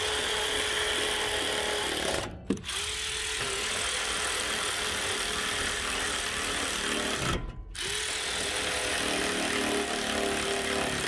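Handheld power tool running in three long runs, stopping briefly twice, about two and seven seconds in.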